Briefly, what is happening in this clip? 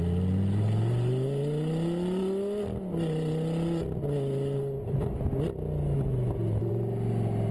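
Audi R8 V10 GT's 5.2-litre V10 through an ARMYTRIX titanium performance exhaust, heard from close to the tailpipes while the car drives.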